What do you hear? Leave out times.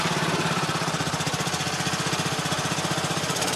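A small engine running steadily with an even, fast pulse.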